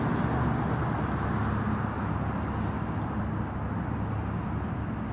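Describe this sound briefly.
Road traffic on a busy highway: a steady wash of tyre and engine noise.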